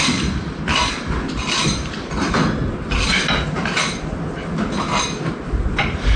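A screwdriver scraping and prying against metal on a 350 Chev engine, in short irregular strokes about every half second to a second.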